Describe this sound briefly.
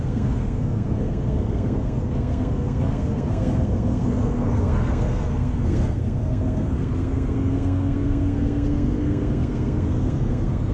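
Stroked 3.0-litre BMW inline-six (S50B30 US crank and pistons in an M50B25 iron block) running hard in a BMW E36 on track, heard from inside the cabin, its revs rising and falling through the gears.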